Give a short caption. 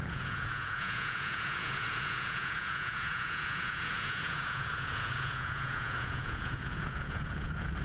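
Skydiving freefall wind rushing over a camera microphone, loud and steady.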